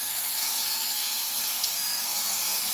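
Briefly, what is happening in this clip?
Wood-Mizer LT15 band sawmill running on its electric motor, the band blade sawing lengthwise through a squared timber with a steady hiss.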